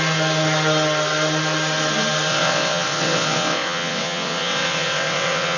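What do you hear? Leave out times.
DeWalt cordless random orbital sander running steadily against wood, sanding the stain off the raised letters of a carved sign down to bare wood. Its hum shifts slightly in pitch a few times as it works.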